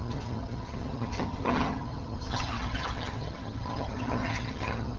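Beef stock being poured into a small saucepan of reducing red wine and stirred in with a wooden spoon: faint pouring and splashing of liquid, with a brief louder sound about one and a half seconds in.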